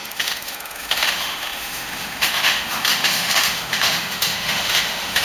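A child's small bicycle with training wheels wheeled over concrete: the rear hub's freewheel ticking and the bike rattling in irregular bursts, more often in the second half.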